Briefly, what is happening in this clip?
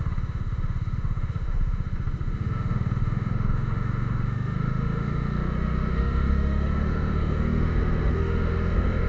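Motorcycle engine running under way, heard from the rider's own bike.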